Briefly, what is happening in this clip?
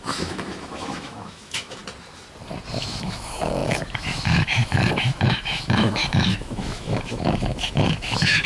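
A pug breathing noisily and grunting.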